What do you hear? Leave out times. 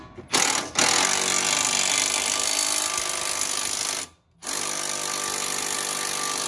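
An impact wrench tightening the shock's mounting nut, with a few knocks and clicks first.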